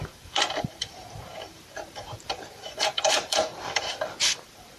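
Small sharp clicks and light rubbing of metal and plastic as power lead wires are wound onto a compressor's terminal screws and the screws turned down by hand, with a quick run of clicks about three seconds in.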